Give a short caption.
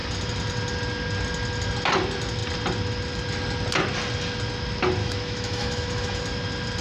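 Steady machine hum with a constant whine, broken by scattered sharp knocks and clicks.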